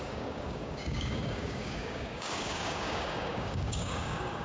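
Badminton rally: sharp racket hits on the shuttlecock about once a second, with players' feet thudding on the court and shoes squeaking.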